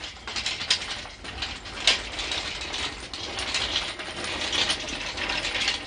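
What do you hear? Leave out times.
Metal clanks, clicks and ratcheting from a shop engine hoist with an engine hung on its chain as the hoist's hydraulic jack handle is pumped.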